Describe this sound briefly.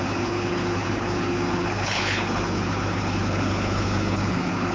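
Bell backhoe loader's diesel engine running steadily while it holds a suspended load.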